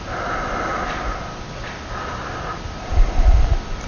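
A man breathing quietly close to the microphone over faint room tone, with a low muffled bump about three seconds in.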